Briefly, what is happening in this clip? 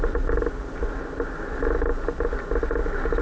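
Downhill mountain bike rolling over a dirt and gravel trail: tyres crunching and the bike rattling over bumps.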